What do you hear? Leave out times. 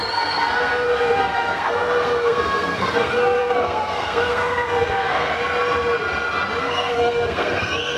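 Spectators cheering a freestyle swim race in an echoing indoor pool hall.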